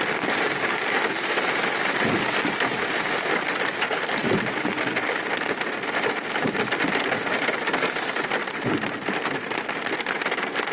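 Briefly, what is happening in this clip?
Steady rain falling on a car's roof and windshield, heard from inside the car.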